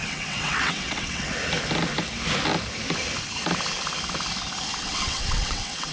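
Baitcasting reel being cranked on a steady retrieve: faint handling and scattered small clicks, with a run of rapid, evenly spaced ticks from the reel about halfway through.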